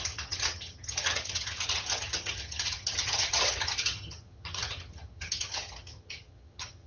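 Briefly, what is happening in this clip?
Small clear plastic bags of mounting screws crinkling and rustling as they are handled and rummaged through.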